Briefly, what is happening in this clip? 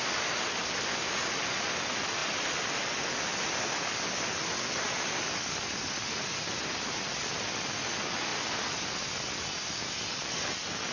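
105 A Hypertherm plasma torch on a CNC cutting table cutting mild steel plate.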